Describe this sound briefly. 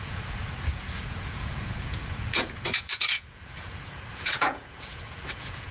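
Scattered sharp clicks and knocks of someone moving about and handling gear.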